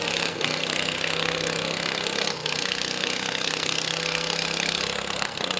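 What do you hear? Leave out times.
IH Cub Cadet garden tractor's small engine running steadily at high revs under load while it drags a weight-transfer sled in a tractor pull.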